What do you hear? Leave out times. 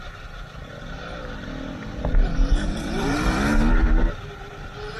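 Sur-Ron electric dirt bike ridden hard along a dirt trail: the electric motor's whine rises in pitch again and again as the rider accelerates, over a steady hum and the rumble of the tyres on rough ground.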